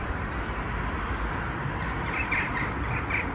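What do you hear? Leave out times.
Steady outdoor rumble of wind and road traffic.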